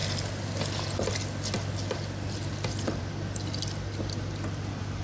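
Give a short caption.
Coconut milk poured from a plastic cup onto rice and beef in a hot electric pressure cooker pot, the sizzle fading as it goes in, with a few light clicks of the cup and wooden spatula against the pot.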